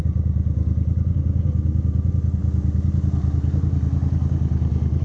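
Side-by-side UTV engine idling steadily with a low, even throb.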